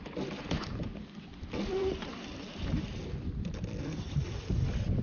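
Wind buffeting the microphone on a fishing boat, with scattered knocks and thumps of gear being handled on deck, the sharpest about three seconds in and again a little later.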